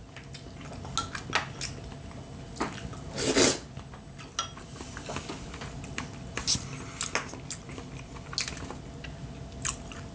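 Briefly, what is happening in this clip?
Close-up eating sounds: chopsticks and a spoon clicking and scraping against ceramic bowls and plates at irregular moments, with chewing in between.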